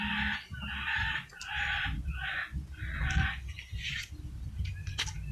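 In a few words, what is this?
chicken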